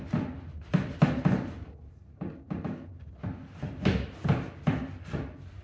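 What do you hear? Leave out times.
Wooden block and fence being slid and knocked into place on a router table jig: a string of irregular wooden knocks and rubbing.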